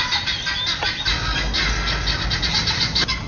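Small knife scoring and cutting fresh coconut flesh inside the half shell: a quick, continuous run of short scraping strokes.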